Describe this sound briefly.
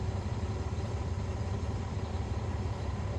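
Caterpillar C13 ACERT diesel engine of a 2009 NABI 40-foot transit bus running steadily, heard from the rear seats inside the bus.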